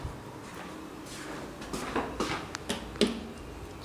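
A handful of irregular sharp clicks and knocks in the second half, the loudest about three seconds in, over a low steady room background.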